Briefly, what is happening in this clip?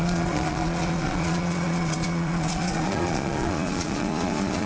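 Opel rally car's engine heard from inside the cabin, running hard on a gravel stage, its tone stepping down and climbing again several times with gear changes and throttle, over a constant rush of tyre and gravel noise.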